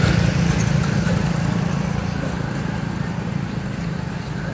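Low, steady rumble of a motor vehicle's engine, slowly fading.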